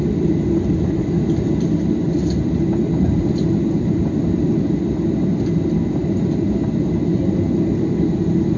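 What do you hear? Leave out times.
Steady low rumble of a Ryanair Boeing 737's jet engines at taxi power, heard from inside the cabin, with a faint thin steady whine above it.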